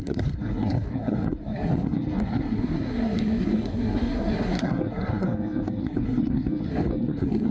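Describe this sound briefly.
Tesla electric car's steady road rumble and tyre noise heard from inside the cabin while it is driven hard through an autocross course, with no engine note.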